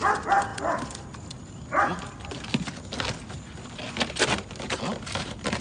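Belgian Malinois puppies giving two short yips, then many quick clicks and scrapes as their paws and claws scrabble on an artificial-turf-covered wooden agility ramp.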